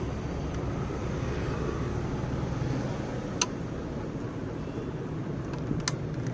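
Steady low rumble with four sharp plastic clicks as the doors and bonnet of a die-cast Mercedes G-Wagon scale model are worked by hand.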